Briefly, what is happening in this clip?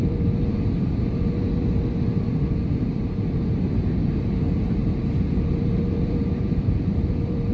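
Airbus A320-200 cabin noise from a window seat over the wing during descent on approach: a loud, steady roar of the jet engines and rushing air, with a constant mid-pitched drone and a fainter higher tone running through it.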